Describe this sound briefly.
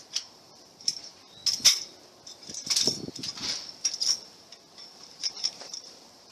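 Sections of a shock-corded tent pole, which the owner takes for aluminum, clicking and clinking together as they are pulled out and snapped into place.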